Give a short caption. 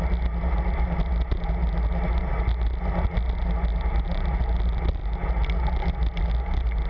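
Wind buffeting the microphone of a camera on a moving bicycle.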